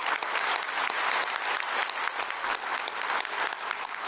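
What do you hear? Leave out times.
A large audience applauding, many hands clapping steadily and densely without a break.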